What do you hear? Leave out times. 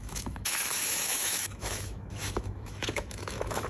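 Paper being handled in an unboxing: a paper shopping bag, box and tissue paper crinkling and rustling, with many sharp crackles and scrapes.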